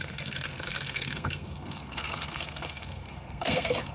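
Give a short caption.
Footsteps crunching and rustling over wood-chip mulch.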